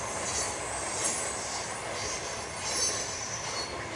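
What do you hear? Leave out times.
Aurizon AGUY grain hopper wagons rolling past on the rail.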